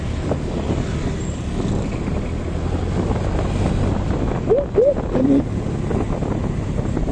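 Steady road-traffic rumble heard while riding among cars and motorbikes: low engine and road noise throughout, with two short gliding tones about four and a half seconds in.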